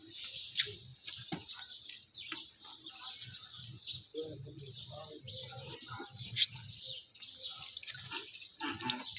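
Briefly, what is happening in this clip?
Small birds chirping continuously in a busy chatter, with faint low sounds now and then underneath.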